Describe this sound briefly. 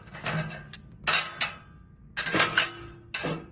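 Metal tongs clanking against GrillGrates grill-grate panels as the panels are lifted, shifted and set down in the firebox.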